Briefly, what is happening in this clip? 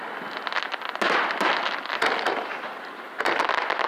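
Aerial fireworks shells going off close overhead: a series of sharp bangs, some in quick succession, over continuous crackling.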